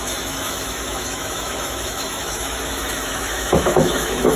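Steady, even hiss of a pot of chicken curry simmering on the stove after water has been added, with a few short louder sounds near the end.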